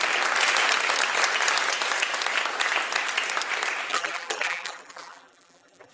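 Audience applauding, many hands clapping, then dying away about five seconds in.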